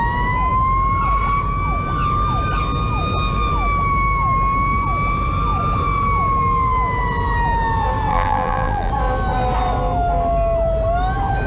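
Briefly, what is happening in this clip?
Federal Q2B mechanical siren on a fire engine, heard from inside the cab.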